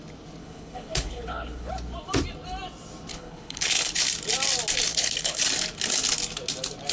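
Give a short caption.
Foil wrapper of a Bowman Draft jumbo pack of baseball cards being torn open and crinkled by hand.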